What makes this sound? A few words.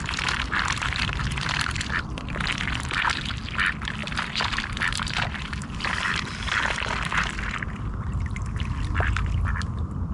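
duck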